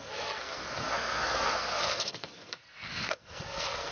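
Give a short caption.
Skateboard wheels rolling on an asphalt path, broken by several sharp clacks of the board landing on the pavement and on a plywood kicker ramp.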